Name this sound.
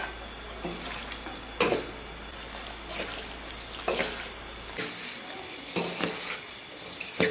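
pot stirring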